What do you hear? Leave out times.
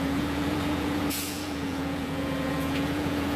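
Heavy rail track maintenance machine working: a steady engine hum with a constant, slightly wavering whine, broken now and then by short sharp bursts of noise.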